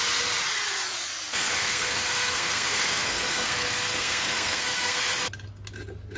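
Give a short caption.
Electric drill spinning a wire brush against a cylinder head's combustion chamber, scrubbing out carbon deposits.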